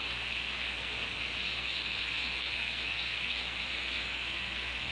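A small animal calling in a run of about ten short, high chirps, a little over three a second. The chirps start after about a second and a half and stop about four seconds in, over a steady background hiss.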